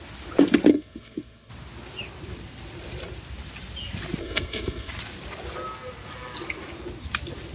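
Footsteps of rubber boots through weeds and leafy garden plants, with soft rustling and a sharp knock about half a second in. A few faint, short, high chirps of small birds come through now and then.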